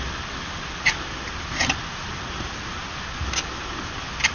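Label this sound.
kitten paws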